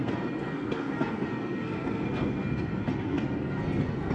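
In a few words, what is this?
freight train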